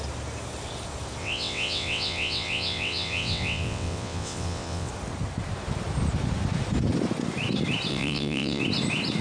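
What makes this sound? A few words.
bird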